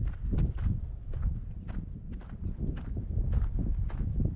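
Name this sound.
footsteps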